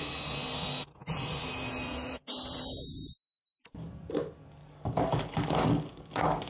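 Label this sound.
cordless drill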